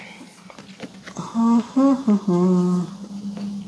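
A person humming a few notes of a tune about one and a half seconds in, then holding one long low note. Faint clicks of cardboard game tiles being handled sound underneath.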